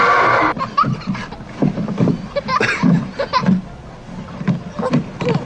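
Splashing and shouting echoing in an indoor swimming pool, cut off abruptly within the first second. Then a much quieter stretch of scattered short sounds, a few of them voice-like.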